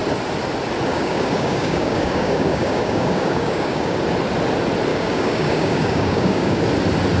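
Ocean waves breaking and washing over a rocky shoreline: a steady, even rush of surf noise.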